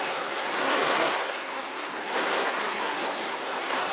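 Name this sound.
waves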